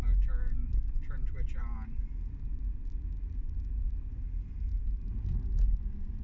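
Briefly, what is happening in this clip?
Car cabin noise while driving: a steady low rumble of engine and road heard from inside the car, with faint steady tones above it.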